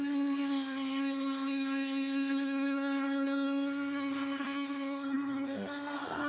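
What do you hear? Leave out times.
O.S. Max 50SX Hyper two-stroke glow (nitro) engine in a Seaducer mono-hull RC boat running at speed on the water: one steady buzzing engine note.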